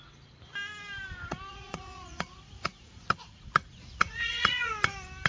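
Wooden stake being knocked into the soil with the flat of a machete blade: sharp knocks about two a second. Drawn-out, wavering high cries sound over the knocking several times.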